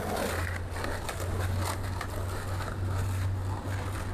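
Skateboard wheels rolling over asphalt: a steady low rumble, with a few short clicks in the first half.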